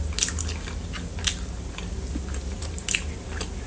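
Close-up chewing of fried potatoes, with wet mouth clicks and smacks; three louder smacks come about half a second in, at a second and a half, and just after three seconds.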